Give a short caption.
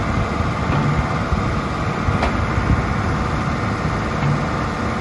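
JCB 8085 ZTS midi excavator's diesel engine running under hydraulic load as the machine works its boom, arm and bucket. Repeated sharp metallic knocks and clanks sound throughout.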